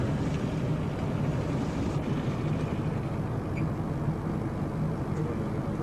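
Steady low engine drone with a hiss over it; the higher hiss thins a little over one and a half seconds in while the drone carries on unchanged.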